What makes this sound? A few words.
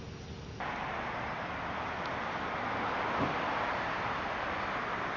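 ambient noise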